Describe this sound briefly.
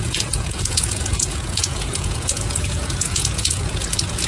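Wood fire crackling.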